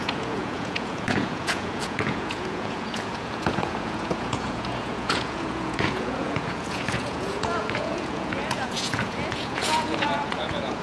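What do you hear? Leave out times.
Basketball bouncing on an asphalt court: scattered dribbles and thuds.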